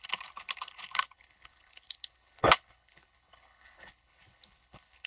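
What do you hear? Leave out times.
A few light clicks of tools and paper being handled.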